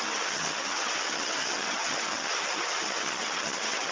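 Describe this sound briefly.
Fast, muddy river rushing over rocks and rapids: a steady roar of water.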